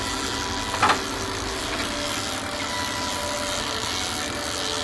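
Fishing boat's engine running steadily under wind and water noise, with one sharp knock about a second in.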